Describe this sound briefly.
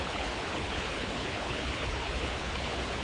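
Steady rushing of creek water.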